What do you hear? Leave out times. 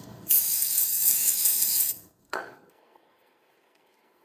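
Socket ratchet clicking as the small 8 mm screws of a scooter's oil filter cover are tightened.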